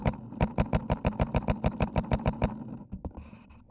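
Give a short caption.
Paintball markers firing: a few single shots.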